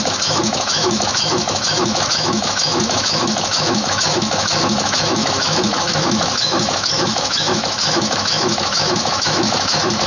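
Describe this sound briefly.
Old Shaheen horizontal oil engine with a large flywheel running steadily, its slow even beat and a light regular mechanical clatter from the engine and its belt drive.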